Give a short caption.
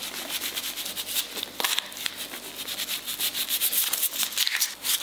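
Hands working soft, sticky semolina dough on a floured work surface.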